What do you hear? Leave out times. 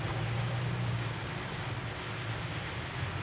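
Inside a moving car in heavy rain: a steady hiss of rain on the roof and windscreen and tyres on the wet road, over a low steady engine and road drone.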